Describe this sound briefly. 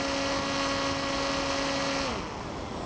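Onboard sound of an FPV model aircraft.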